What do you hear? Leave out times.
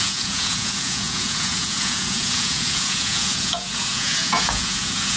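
Minced chicken sizzling steadily in hot oil with onions and bell peppers in a non-stick wok, stirred with a wooden spatula that gives a few soft knocks and scrapes against the pan.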